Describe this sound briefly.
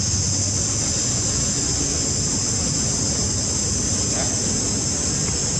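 Steady, high-pitched chorus of insects, typical of cicadas, droning without a break over a low rumble of background noise.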